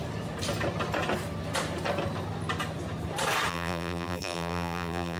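Scattered metal clinks and knocks from tools and parts being handled, with one longer, louder sound about three seconds in, over a steady low hum.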